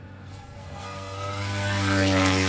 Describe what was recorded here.
moto grand pix ... free practice one ... maggotts ... open lavalier mics on T bar and mini tripod ...